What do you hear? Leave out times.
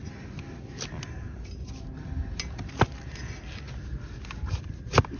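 A broad flat farrier's blade paring a donkey's hoof: scraping and cutting of hoof horn, with a few sharp cracks as the blade goes through.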